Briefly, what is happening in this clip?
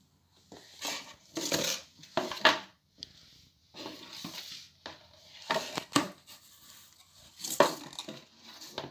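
Handling noise.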